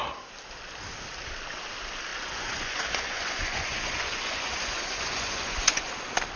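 Small mountain stream rushing down a rocky channel, a steady hiss of running water. A few sharp taps sound near the end.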